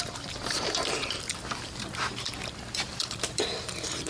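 People eating soup and chewing, with a few sharp clicks of spoons against bowls.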